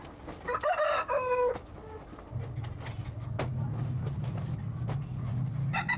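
A rooster crowing twice, each crow about a second long, the second one near the end. A low steady drone comes in about two and a half seconds in, and there is a single sharp click shortly after.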